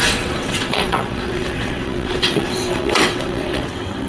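A few light knocks and one sharper knock a little after three seconds in, against quiet room tone: small objects being handled and set down.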